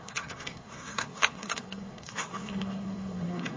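Small sharp plastic clicks and taps as fingers work the folding seat of a 1:18 scale die-cast KITT model car, with a faint steady hum underneath in the second half.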